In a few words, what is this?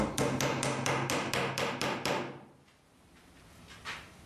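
hammer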